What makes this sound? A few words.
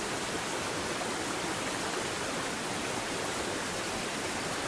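stream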